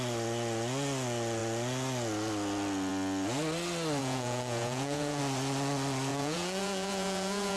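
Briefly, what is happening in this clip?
A stiff hand brush sweeping sawdust off a freshly sawn white oak slab in several strokes.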